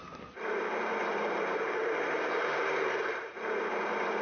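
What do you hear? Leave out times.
Emergency vehicle siren wailing in rising and falling sweeps.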